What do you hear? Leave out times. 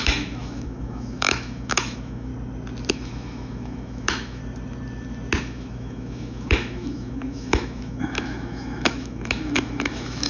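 Flakes snapping off heat-treated Flint River chert under an antler pressure flaker.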